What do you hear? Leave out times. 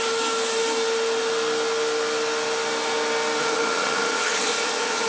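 PhlatPrinter MKII CNC machine cutting foam sheet. The spindle motor runs with a steady whine.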